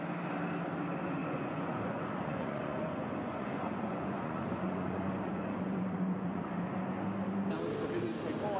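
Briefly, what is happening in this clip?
A city transit bus's diesel engine running as the bus drives past at close range, with steady street-traffic noise. The engine note shifts slightly as it moves.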